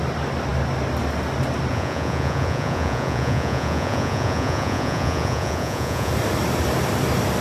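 Steady hum and hiss of the COSMO robotic sanding cell's machinery running, freshly powered up, with no sudden changes.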